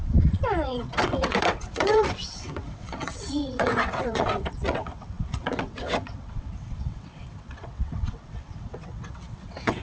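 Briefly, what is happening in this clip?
A young child's high voice chattering in short bursts, with a call of "Hey, go!", over scattered clicks and knocks of handling.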